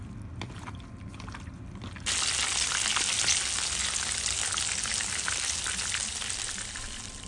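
Potato-starch-coated chicken pieces deep-frying in hot oil: a loud, dense sizzle full of crackles that starts suddenly about two seconds in. Before it, soft wet squishing and clicks of raw chicken thigh pieces being mixed by hand with their marinade in a bowl.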